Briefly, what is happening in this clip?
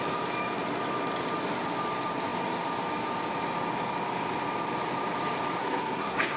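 Petratto carton folder-gluer running, a steady mechanical whir with a constant whine from its belts and rollers.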